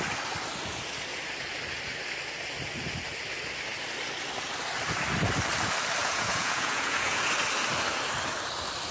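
Irrigation water from a pump's discharge pipe gushing into a dirt ditch: a steady rushing splash, with wind buffeting the microphone.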